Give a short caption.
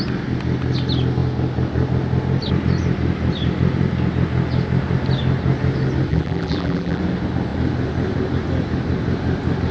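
Rally car engine idling steadily, with short bird chirps over it.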